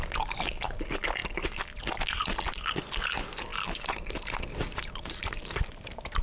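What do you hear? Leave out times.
Close-miked mouth sounds of someone eating squid ink pasta with shrimp: wet chewing with many small crisp clicks and smacks, irregular throughout.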